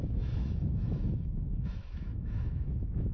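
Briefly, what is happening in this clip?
Wind buffeting the microphone, a steady low rumble.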